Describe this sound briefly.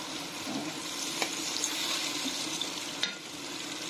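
Tomato and vegetable sauce sizzling in a stone-coated nonstick pan while a metal spoon stirs it, clicking and scraping against the pan several times.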